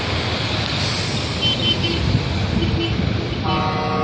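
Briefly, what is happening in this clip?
Traffic and road noise heard from a moving vehicle, steady throughout.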